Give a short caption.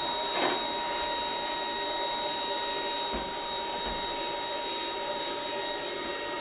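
Vacuum cleaner running steadily with a high whine, its hose nozzle sucking lint out of a clothes dryer's lint-trap slot while a bristle brush on a rod is twisted inside, scraping. A few brief clicks as debris is pulled into the nozzle.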